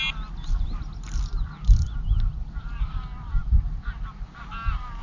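Geese honking off and on across the water, a few calls at a time, with small birds chirping high above them and a steady low rumble of wind on the microphone.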